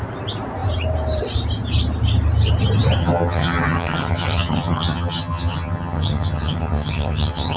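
Many small birds chirping and twittering, a dense run of short high calls throughout. Under them is a low hum that stops suddenly about halfway through.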